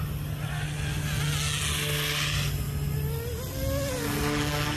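Goosky S2 electric RC helicopter flying at a distance: a steady hum from its motors and rotor blades, its pitch wavering as it manoeuvres, with a brief rise of hissing noise about two seconds in.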